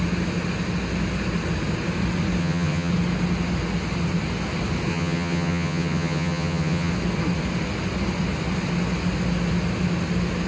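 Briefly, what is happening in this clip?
Idling diesel locomotive of a standing Amtrak passenger train: a steady low drone that holds the same pitch throughout.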